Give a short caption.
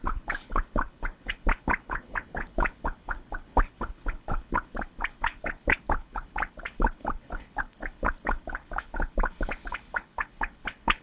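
Playing cards tapped and flicked close to a pair of microphones.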